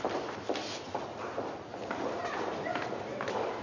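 Footsteps of several people hurrying along a hard floor, with indistinct chatter in the background.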